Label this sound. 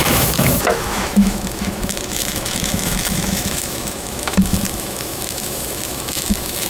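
cockles grilling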